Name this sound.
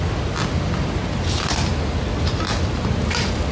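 thread on nails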